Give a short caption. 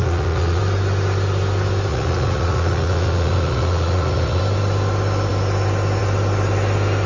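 Heavy diesel engine of an earthmoving machine running steadily at a constant low pitch, with small rises and falls in engine note.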